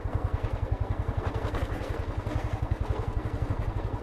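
Royal Enfield Classic 350's single-cylinder engine running at low revs with a steady, even beat while the bike is ridden over loose river stones, a rough clatter under it.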